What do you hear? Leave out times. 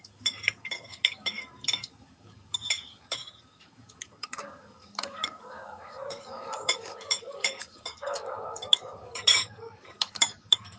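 Metal spoons clinking and scraping against plates as people eat, a scatter of short sharp clicks throughout.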